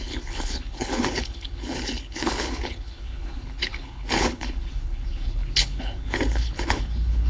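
A person eating saucy stir-fried noodles, slurping them off chopsticks and chewing, with a string of short, wet sucking bursts several times over.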